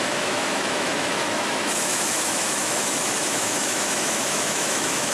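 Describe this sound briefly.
Automatic car wash's air-dryer blowers running.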